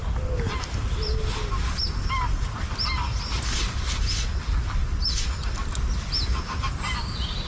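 Birds calling again and again in short, high, hooked notes, over a steady low rumble.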